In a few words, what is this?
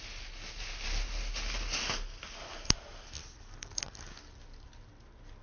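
plastic bag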